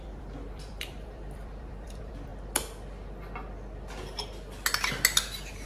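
A few faint clicks, then a quick cluster of clinks about four and a half seconds in, as a small ceramic bowl and a metal spoon are handled and lifted off a tabletop.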